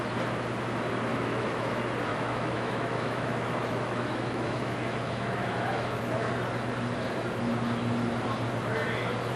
Cinco de Mayo urban cookout
a Cinco de Mayo celebration and cookout in an urban neighborhood